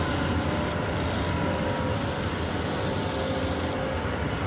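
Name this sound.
belt sander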